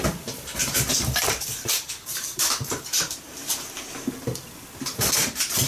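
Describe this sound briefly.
A pet cat playing noisily with something: irregular sharp clicks, rattles and jingles.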